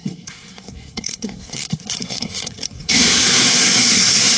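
Light clicks and knocks of a tool being fitted on a seat-rail bolt, then about three seconds in a cordless electric ratchet runs steadily for about a second and a half, loosening a T50 Torx seat-mounting bolt.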